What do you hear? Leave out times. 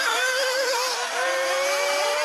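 Several radio-controlled off-road racing buggies running on a dirt track, their motors whining up and down in pitch as they accelerate and brake, several at once overlapping.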